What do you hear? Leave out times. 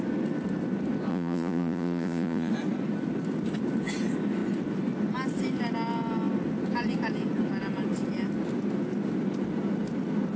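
Steady, loud, low cabin noise of a Boeing 737-8 MAX airliner, the engine and airflow noise heard from a passenger seat, with a faint steady hum. Voices break in briefly a few times.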